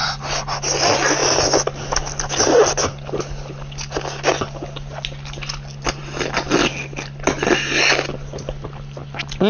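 Close-up eating sounds of a person biting and chewing braised goat shank meat, wet and irregular, with a short voiced sound near the end. A steady low hum runs underneath.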